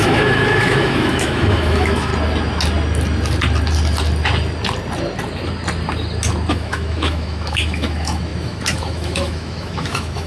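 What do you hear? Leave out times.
Close-miked wet chewing of rice and fatty pork curry, with sticky squishing from fingers mixing the rice and scattered small lip-smack clicks.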